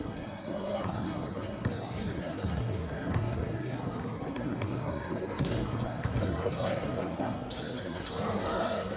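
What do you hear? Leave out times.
Basketball game in a large, echoing gym.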